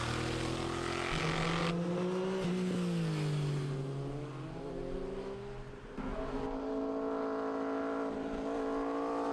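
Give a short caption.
Motorcycle engines passing at speed, revving up and dropping back through gear changes, one bike after another.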